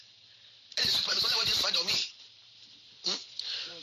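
A person's voice speaking in short phrases, with pauses between them.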